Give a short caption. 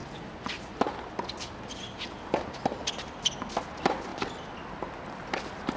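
Tennis rally on a hard court.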